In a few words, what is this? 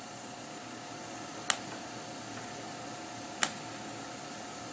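computer mouse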